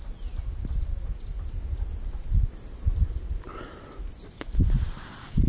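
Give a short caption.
Outdoor countryside ambience: a steady high insect drone over a low rumble, with a few faint bird chirps.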